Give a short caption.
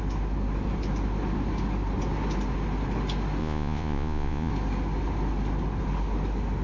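Fishing boat's engine running steadily at one unchanging pitch.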